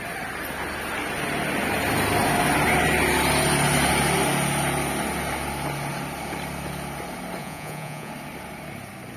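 A car and a motor scooter driving past close by, the engine and tyre noise swelling to a peak about four seconds in and then fading away.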